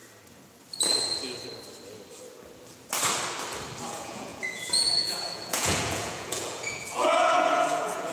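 Badminton rally on an indoor court: shoes squeak briefly on the floor a few times, with two sharp thuds of footwork or shots. A voice calls out loudly near the end.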